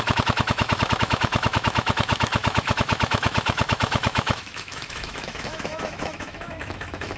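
Airsoft electric rifle firing one long full-auto burst of about ten shots a second, which stops about four and a half seconds in. Fainter rapid shots from further off continue after it.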